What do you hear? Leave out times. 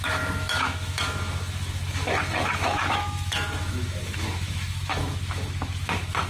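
A metal spatula scraping and clanking against a steel wok as noodles and squid are stir-fried.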